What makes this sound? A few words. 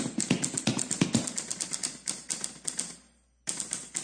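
taps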